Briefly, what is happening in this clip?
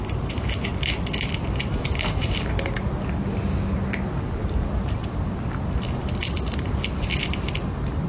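A cat eating from a small dish, chewing its food in runs of quick crisp clicks and crunches with short pauses between, over a steady low background hum.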